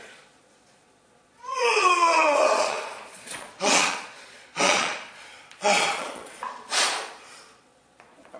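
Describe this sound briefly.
A man's forceful breaths and grunts of effort while squatting under a heavily loaded barbell.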